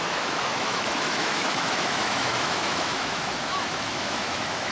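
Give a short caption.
Creek running at high water: a steady rush of fast-flowing water.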